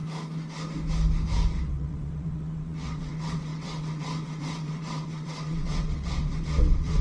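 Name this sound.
food scraping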